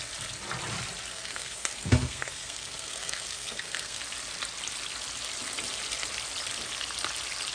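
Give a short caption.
Corn-tortilla tacos deep frying in very hot oil, which is already smoking: a steady crackling sizzle.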